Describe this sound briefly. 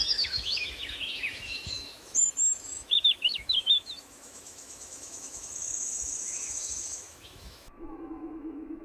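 Wild birds chirping and trilling in quick, varied phrases, over a high insect buzz that comes and goes, with a low rumble beneath.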